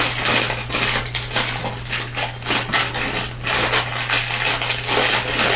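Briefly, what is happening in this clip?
Clear plastic bag crinkling as small foam Nerf Rival balls are poured from it into a plastic blaster hopper, with many light, irregular taps and rustles of the balls dropping in. A low steady hum runs underneath.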